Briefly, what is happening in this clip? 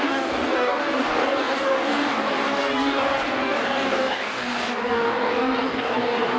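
Open-wheel race car engines running at high revs, several at once, a steady high-pitched drone whose pitch wavers as the cars go round the circuit.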